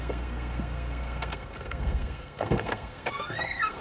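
A car engine idling with a low hum is switched off about one and a half seconds in. Then come a few sharp clicks and a short squeaky creak near the end as the driver's door is unlatched and opened.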